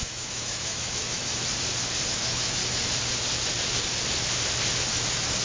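Steady hiss of open-channel static from an SDR radio receiver tuned to the 11-meter CB band, with no station transmitting. A short click just after the start, as the last transmission drops off the air.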